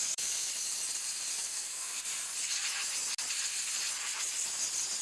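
Compressed-air blow gun hissing steadily as it blows dust off a small engine around the carburetor and throttle linkage. The airflow breaks off for an instant twice, once just under half a second in and once near the middle.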